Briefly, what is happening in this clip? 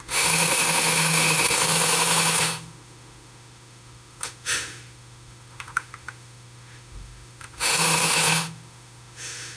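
Sharp EL-2901PIII printing calculator.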